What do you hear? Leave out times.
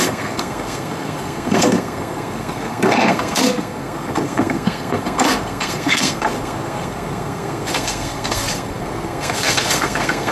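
Irregular sharp plastic clicks and knocks, more than a dozen, from an HP Officejet Pro 8100 inkjet printer's printhead carriage and latch being worked by hand and the printhead lifted out and handled.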